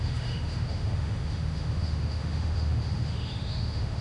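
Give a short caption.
Forest insects calling.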